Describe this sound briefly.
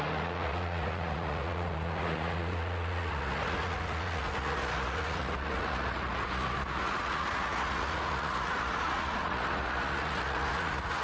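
Antonov An-22's four Kuznetsov NK-12 turboprops with contra-rotating four-blade propellers, a loud steady drone with a deep hum.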